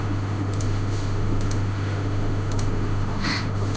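A few faint computer-mouse clicks, one for each Go stone placed on the online board, over a steady low electrical hum.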